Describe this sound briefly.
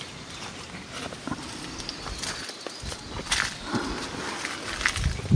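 Footsteps and brushing through dry leaf litter.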